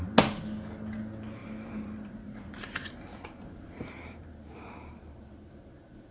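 Playing cards being handled at a table: one sharp click about half a second in, then a few faint ticks and light rustling.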